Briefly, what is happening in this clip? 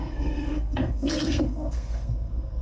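Metal clinks and knocks of a cast-iron washing mangle being put back together.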